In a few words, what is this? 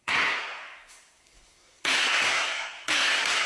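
hatchet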